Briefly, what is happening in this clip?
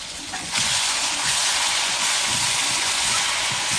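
Chicken pieces in onion-chilli masala sizzling in hot mustard oil and ghee in a kadai while being stirred, the kosha stage of slow-sautéing the meat.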